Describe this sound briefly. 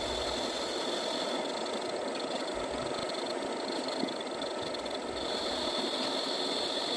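Metal lathe running, taking a turning cut on a final drive part's sprayed aluminium-bronze coating.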